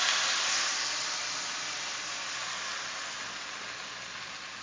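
Tamari sauce sizzling and steaming as it hits hot oil in a frying pan of potstickers: a loud, steady hiss that slowly dies down.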